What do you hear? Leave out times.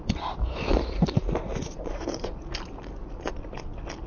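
Close-miked mukbang eating sounds: a person biting and chewing chewy, saucy skewered food. Many sharp wet clicks and smacks run throughout.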